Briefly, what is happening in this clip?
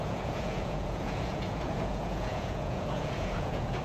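Steady, loud mechanical running noise that holds level throughout, with no rhythm or change.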